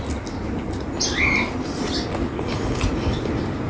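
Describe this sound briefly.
Close-up eating sounds: chewing luchi (puffed fried bread) and aloo dum, with many small mouth clicks and crackles as pieces of the bread are torn by hand.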